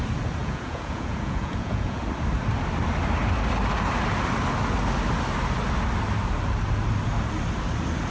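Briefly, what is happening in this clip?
Street traffic.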